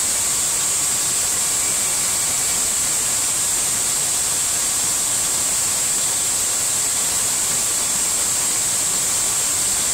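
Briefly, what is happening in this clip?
Corded electric drill spinning an engine exhaust valve while 80-grit sandpaper is held against it to sand off carbon: a loud, steady hiss with a faint whine from the drill motor, unchanged throughout.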